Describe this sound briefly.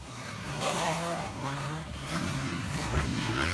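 Motocross dirt bike engines revving hard and easing off over and over, their pitch rising and falling as the bikes ride the dirt track and take a jump.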